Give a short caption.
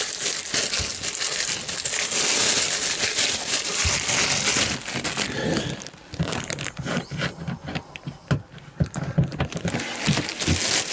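Thin plastic bag crinkling and rustling as a hand rummages in it.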